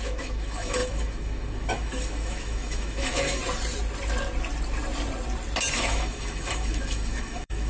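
A slotted spoon stirring chickpeas into a thick tomato masala in a pressure cooker pot, scraping and knocking against the pot now and then, with the loudest knock about five and a half seconds in.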